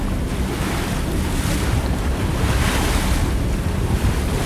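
Wind buffeting the microphone over the wash of open-ocean water, a steady low rumble with the hiss swelling and fading every second or two.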